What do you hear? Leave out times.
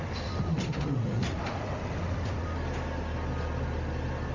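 Front-loader garbage truck's engine running under load as its hydraulic forks lift a steel dumpster. The engine pitch rises and falls, with several sharp clanks and knocks from the container.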